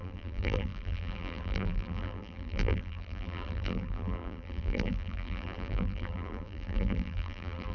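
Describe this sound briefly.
Quad sculling boat underway, rowed at a steady rhythm: water rushing along the hull over a constant low rumble.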